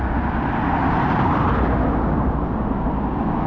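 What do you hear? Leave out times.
Busy road traffic.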